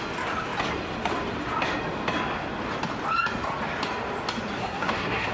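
Grain hopper wagons of a freight train rolling past, a steady rumble of steel wheels on rail with irregular clicks and knocks over the rail joints. A few brief high wheel squeaks sound through it, the clearest about three seconds in.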